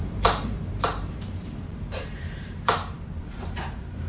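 Kitchen knives slicing strawberries on a wooden cutting board, the blades knocking sharply on the board at an uneven pace, about one a second, with two close together near the end.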